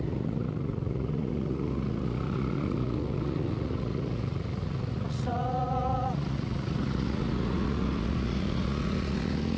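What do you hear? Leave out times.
Traffic on a wet city street heard from a bicycle: car and motorcycle engines running close by.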